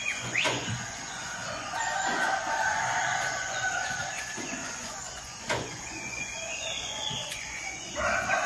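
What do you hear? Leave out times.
Domestic roosters crowing several times with long calls, while small birds chirp in quick trills over them.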